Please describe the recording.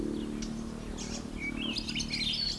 Soundscapes > Urban
250427-15h41 Gergueil Ambience
Subject : Afternoon Ambience of Gergueil Date YMD : 2025 04 27 15h41 Location : Gergueil France. Hardware : Zoom H5 stock XY capsule. Weather : Processing : Trimmed and Normalized in Audacity.
April, Gergueil, Outdoor, Rural, Village